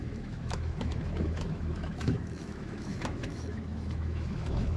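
Boat's twin outboard engines idling with a steady low hum, water and wind noise around the hull, and scattered sharp clicks and knocks, the loudest about two seconds in.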